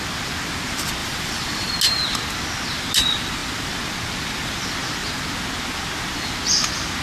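Two sharp clicks about a second apart from a long-nosed gas lighter's trigger being pressed, each followed by a brief faint high ring. A short, faint hiss follows near the end.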